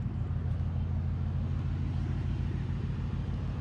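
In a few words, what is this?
car exhaust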